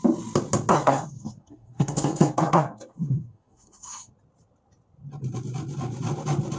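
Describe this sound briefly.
Rapid back-and-forth scraping on a plywood drawer, a hand tool or abrasive worked along the wood with the hollow drawer box resonating.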